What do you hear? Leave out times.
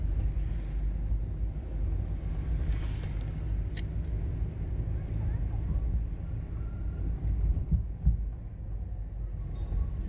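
Car driving slowly in town traffic: a steady low rumble of engine and road noise.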